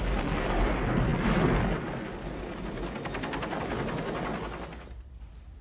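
Film-soundtrack explosion: a big rumbling blast, joined from about two and a half seconds in by a quick run of sharp cracks. It cuts off about five seconds in, leaving only faint sound.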